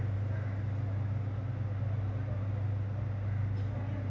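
An engine running steadily at a low, even hum, with a brief click near the end.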